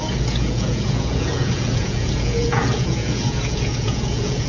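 Steady hiss of pork and squid sizzling on a tabletop grill plate, over a low hum of room noise, with one short click about halfway through.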